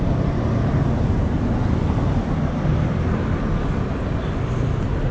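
City street traffic: a steady low rumble of cars and motor scooters moving through an intersection.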